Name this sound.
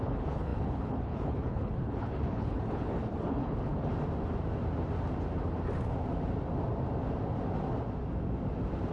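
car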